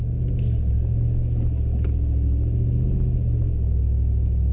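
Ram Power Wagon's Hemi V8 pulling the truck slowly along a dirt trail, a steady deep rumble.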